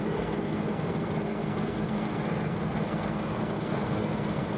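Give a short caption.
A small motorboat's engine running steadily as the boat moves under way, an even, unbroken drone.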